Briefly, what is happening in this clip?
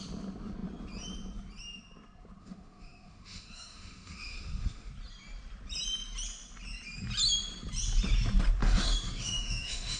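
Birds chirping and calling over and over above a low rumble from wind and riding over the trail, broken by three heavy thumps.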